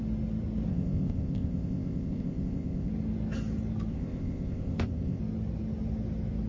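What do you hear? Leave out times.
Steady, loud drone of a jet airliner's cabin with a low hum running under it. A few light clicks and taps come through it as the seat's tray table is handled.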